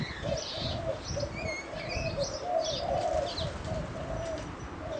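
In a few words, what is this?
dove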